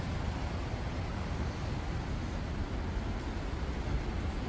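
Steady, even rumbling noise with a constant hiss.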